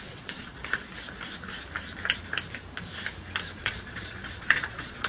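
Wooden craft stick scraping around the inside of a cup as thick acrylic paint is whipped fast to break up clumps: a quick, uneven run of faint scrapes and taps.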